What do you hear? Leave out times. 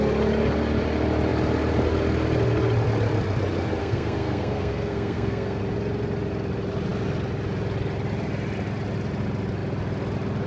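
Tuk-tuk's small engine heard from the open passenger cab.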